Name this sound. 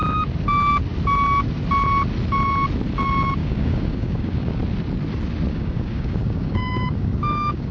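variometer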